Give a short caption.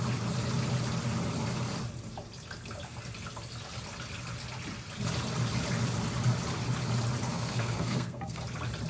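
Steady rushing noise over a low hum, dipping briefly a few times.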